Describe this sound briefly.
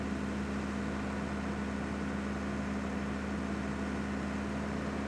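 Nissan UD2000 rollback's diesel engine idling steadily, driving the hydraulics as the Jerr-Dan wheel lift is lowered and raised. The engine note dips and recovers a few times as the hydraulics take load, with a faint whine and a couple of light clicks from the lift mechanism.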